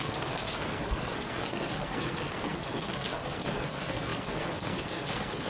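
Steady rain, an even hiss with scattered sharper drop hits.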